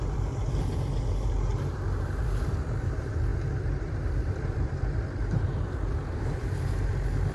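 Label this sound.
engine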